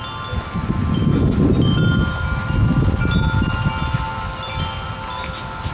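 Metal tube wind chimes ringing, with several tones starting at different moments and lingering over one another. For a few seconds starting about a second in, a low gusty rumble of wind on the microphone is louder than the chimes.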